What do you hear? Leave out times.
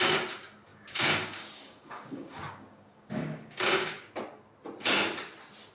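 Hands fitting a Velcro-fastened mosquito net to a window frame.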